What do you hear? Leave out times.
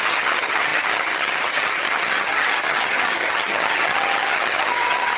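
A large hall audience of children and adults applauding steadily, with scattered voices over the clapping.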